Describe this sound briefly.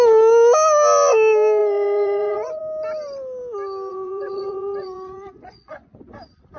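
Wolves howling.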